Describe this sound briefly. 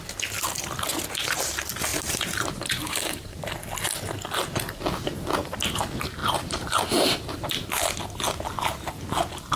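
Close-up mouth sounds of a person eating a spicy Thai instant-noodle seafood salad by hand: chewing with irregular crisp crunches and bites, a few louder crunches standing out.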